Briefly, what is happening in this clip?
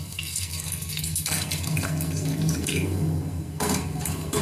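Water dripping and splashing in the stainless steel inner pot of an electric cooking pot.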